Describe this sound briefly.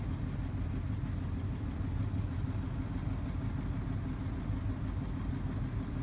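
Heavy truck engine idling steadily.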